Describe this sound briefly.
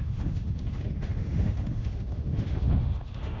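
Wind buffeting the microphone in an uneven low rumble, with faint voices under it.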